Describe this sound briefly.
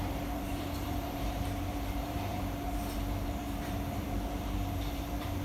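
Cabin of an SMRT C151A metro train (Kawasaki & CSR Sifang) running at speed between stations: a steady rumble of wheels on the track with a steady hum underneath.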